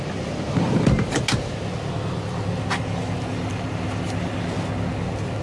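Second-row seat of a Chevrolet Suburban clunking as it latches back upright: three sharp knocks in quick succession about a second in, over a low steady hum.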